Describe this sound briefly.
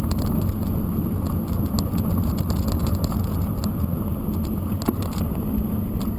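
Mountain bike rolling along a gravel road: a steady low rumble of tyres on the loose surface, with scattered light rattles and ticks from the bike.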